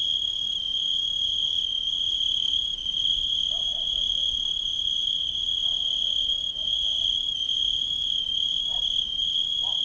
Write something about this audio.
Soundscapes > Nature
AMBIENCE EXT NIGHT-COUNTRYSIDE PORTUGAL
Night ambience recorded in Malhadas, Miranda do Douro, Portugal. Usual insects sounds, dogs barking, a car drive by, an ocasional far low frequency thump used to scare hogs from the crops. The gear used: zoom f8 recorder sennheiser mkh 8050+8030 MS cinela zephyx wind protection.